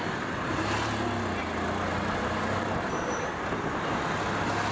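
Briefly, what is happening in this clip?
Riding on a Honda motorcycle: steady wind and road rush on the microphone over the bike's engine running at cruising speed, with street traffic around.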